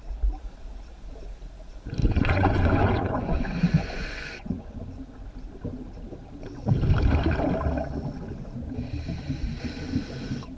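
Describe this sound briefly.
Scuba diver breathing through a regulator underwater.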